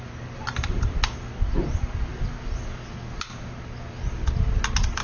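Scattered small plastic clicks and taps from a handheld glucometer being handled and worked at its battery compartment. The clicks are irregular, with several in quick succession near the end.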